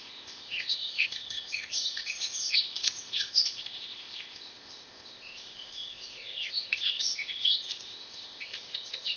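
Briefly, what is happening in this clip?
Several songbirds singing at once in spring.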